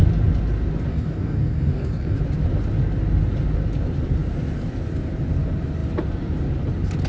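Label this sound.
vehicle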